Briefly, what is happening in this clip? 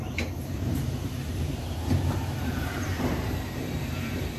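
Miyako gas stove burner just lit and running, a steady low rumble with a few light clicks and a knock.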